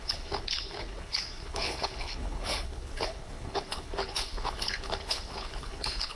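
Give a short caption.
A person chewing and biting food close to the microphone: a steady run of sharp wet mouth clicks and small crunches.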